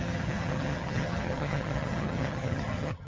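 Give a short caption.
Show cars driving slowly past: a first-generation Camaro SS's V8 rolling by.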